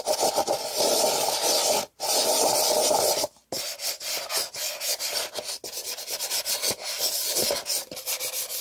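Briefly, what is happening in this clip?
White paper cups rubbed and twisted against each other by hand: a continuous dry, scratchy papery rubbing.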